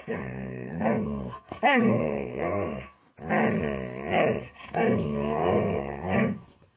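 A dog vocalizing in long, wavering howl-like 'talking' calls, about three drawn-out stretches whose pitch slides up and down, with short breaks between them, stopping shortly before the end.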